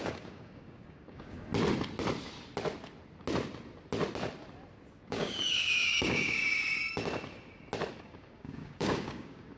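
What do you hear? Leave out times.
Aerial fireworks display.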